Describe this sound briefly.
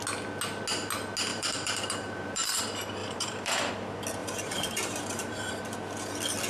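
Wire whisk stirring rennet into milk in a stainless steel saucepan.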